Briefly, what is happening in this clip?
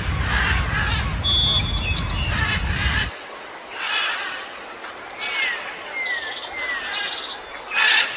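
Wild birds calling and chirping: many short notes and quick rising and falling whistles in quick succession, with the background changing abruptly several times as different recordings follow one another.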